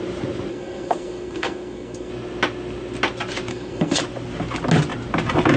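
Scattered knocks and taps as a reinforced plastic hose and hands bump against wooden cabinetry and the edges of an open floor hatch, with the loudest thump about five seconds in. A steady faint hum runs underneath.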